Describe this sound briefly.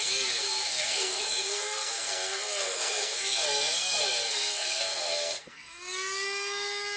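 Dremel-type rotary tool with a thin abrasive cutoff wheel spinning up to a high whine and cutting through a metal snowmobile tunnel support bracket, the pitch wobbling as the wheel loads in the cut.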